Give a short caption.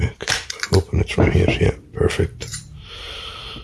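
Small handling sounds from a wristwatch being opened with a rubber ball caseback opener.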